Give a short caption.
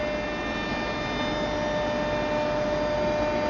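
CNC wood machining centre routing a wooden panel: the router spindle gives a steady multi-toned whine over a dense rush of cutting and dust extraction as the head travels along the board.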